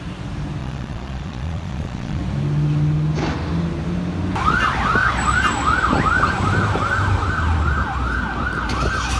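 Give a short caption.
Low road-traffic rumble.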